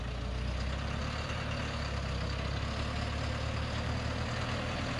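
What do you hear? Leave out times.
Engine of a laden timber truck running at low revs as the truck crawls along slowly, getting gradually louder as it draws near and passes.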